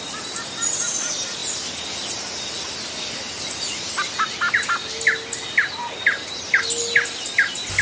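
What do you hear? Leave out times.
Birds chirping and calling in quick series of repeated notes over a steady high hiss of insects.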